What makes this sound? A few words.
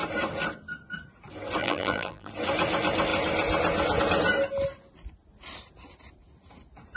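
sewing machine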